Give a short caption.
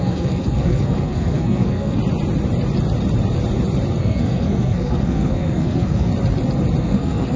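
Steady rushing noise with a thin high whine from the parked Boeing 737 airliner's turbines running on the apron.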